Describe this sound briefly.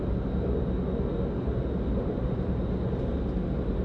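Steady running noise of an S-Bahn passenger train at speed, heard from inside the carriage: wheels rumbling on the rails, with faint steady whining tones over it.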